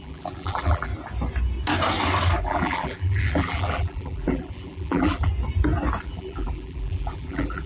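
Metal spoon stirring thick ground chili paste in a metal pan: irregular wet scraping, with occasional sharp knocks of the spoon against the pan, the loudest about 1.7 seconds in.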